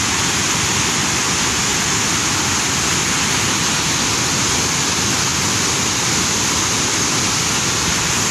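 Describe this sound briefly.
White water of the Chalakudy River rushing steadily over rock rapids, an even, unbroken noise.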